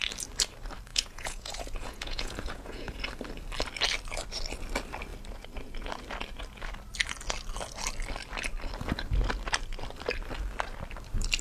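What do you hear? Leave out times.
Close-up mouth sounds of a person eating spicy braised meat: chewing and biting, with a steady run of short wet smacks and clicks.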